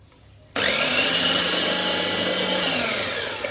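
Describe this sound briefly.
Mitochiba CH200 electric food chopper's motor switched on by pressing down the top cap.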